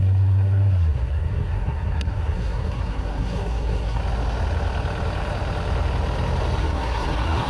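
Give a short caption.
Land Rover four-wheel-drive engines running at low speed as the vehicles crawl through mud, the low engine note rising and falling from shot to shot.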